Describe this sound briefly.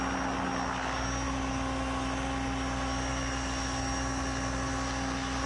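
Electric RC helicopter's rotor and motor, heard from the ground as a steady whirring drone with a clear pitch while the helicopter descends toward its landing spot.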